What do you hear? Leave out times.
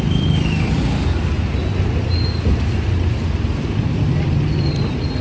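Steady low engine rumble of street traffic.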